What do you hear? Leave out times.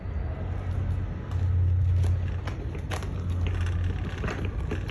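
A child's bicycle with small training wheels being pushed over rough concrete: tyres rolling and crunching grit.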